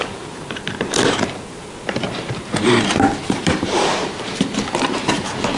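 A cardboard box being opened with a box cutter: the packing tape is slit and the flaps are folded back, with cardboard and plastic packaging rustling. A swish comes at the start, then a few sharp clicks and taps, the loudest just under a second in.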